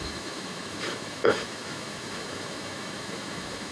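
A single sharp computer mouse click about one and a half seconds in, against quiet room tone.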